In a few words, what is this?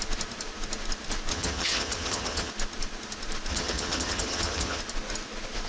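computer mouse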